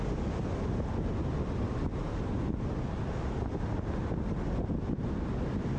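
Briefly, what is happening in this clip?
Steady low rush of wind and road noise from a moving car, with wind buffeting the microphone of a suction-cup-mounted camera.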